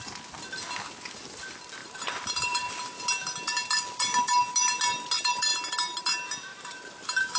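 A herd of goats on the move, with small bells clinking and ringing in quick, irregular strikes that are thickest around the middle.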